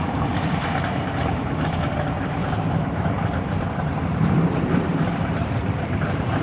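Twin-turbo pro mod Camaro's race engine idling as the car rolls up to the starting line, a steady, deep, loud idle.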